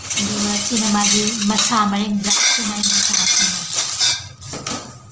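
Plastic-wrapped metal tubes of a clothes-hanging stand knocking and clinking against each other as they are handled, with plastic wrapping rustling.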